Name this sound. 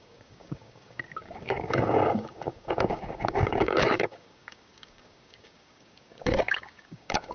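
water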